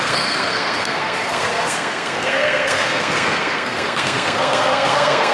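Basketball bouncing on a hardwood court, with voices of players and referees in the hall.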